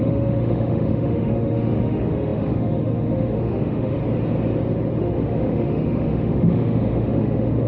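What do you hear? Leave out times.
Steady engine and road noise heard from inside a camper van driving on the motorway, with a constant low hum.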